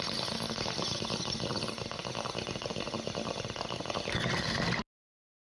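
Dense crackling and rattling noise, full of tiny clicks, that cuts off suddenly about five seconds in.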